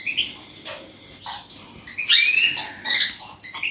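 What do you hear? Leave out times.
Canary chicks cheeping: short high chirps, many sliding quickly in pitch, at irregular intervals.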